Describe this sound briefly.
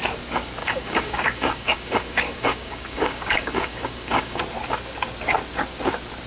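A person chewing a mouthful of steamed pumpkin-leaf rice wrap close to the microphone: faint, irregular wet chewing clicks and smacks.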